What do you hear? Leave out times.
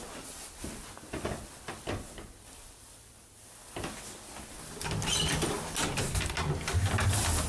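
Wooden cabinet and closet doors being opened and shut.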